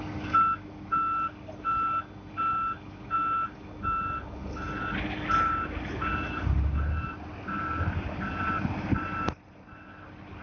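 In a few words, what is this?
reversing alarm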